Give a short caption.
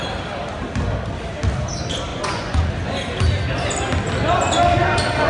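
Basketball game in a gym: the ball bouncing on the hardwood and players and spectators shouting, echoing in the hall.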